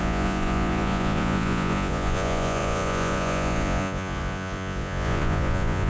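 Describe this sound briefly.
1972 Datsun 240Z race car's straight-six engine heard from inside the cabin at racing speed.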